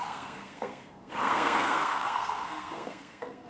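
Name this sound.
cordless drill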